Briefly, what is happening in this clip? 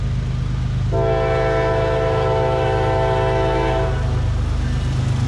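Approaching CSX diesel freight train, its locomotive engines a steady low rumble that grows louder.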